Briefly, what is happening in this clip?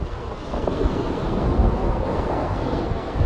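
Small sea waves washing in over a beach of rounded cobbles, with wind buffeting the microphone in gusts.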